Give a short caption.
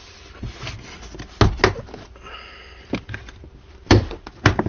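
Tesla Model Y plastic interior trim panels being pried and pulled off, with a series of sharp clicks and knocks as retaining clips pop free, amid rustling and handling of the panels.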